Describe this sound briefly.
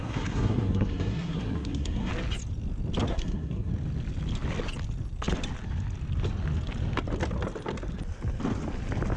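Bicycle being ridden over dirt, paving and wooden ramps, heard from a camera on the handlebars: wind buffets the microphone and the bike rattles and knocks over the bumps.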